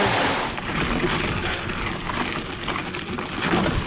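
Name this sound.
mountain bike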